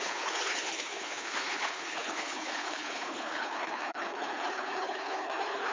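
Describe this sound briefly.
A pack of late model stock car V8 engines at racing speed around a short oval track. The pitch rises and falls as cars pass and lift through the turns.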